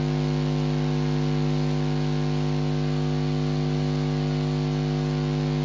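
Steady electrical hum: a low, unchanging drone made of several fixed tones stacked above one another, typical of mains hum in a microphone and amplifier chain.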